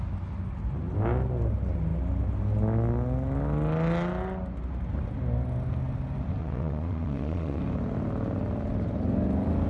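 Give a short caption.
Car engines running at idle.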